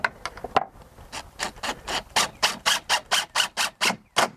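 Cordless DeWalt driver driving a screw into the bracket of a plastic railing's bottom rail, a few clicks and then a quick run of short pulses, about four a second.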